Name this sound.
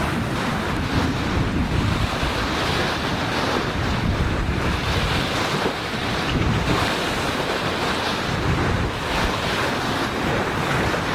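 waves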